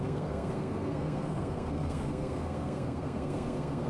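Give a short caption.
Steady engine drone and road noise inside a moving 2010 Orion VII NG city bus.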